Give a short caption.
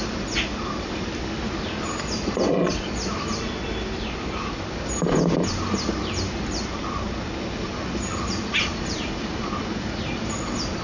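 Birds calling.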